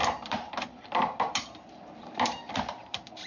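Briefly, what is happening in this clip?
Irregular clicks, taps and light clattering of hand work on the evaporator coil's cabinet and pipework, over a steady hum.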